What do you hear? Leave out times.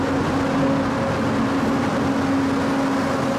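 Cassiopeia sleeper train's E26-series cars rolling slowly past, pushed from the rear by an EF510 electric locomotive, with a steady rumble.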